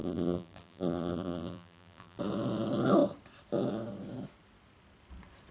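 English Toy Terrier grumbling and growling in four long low growls, about a second apart, the third rising in pitch at its end.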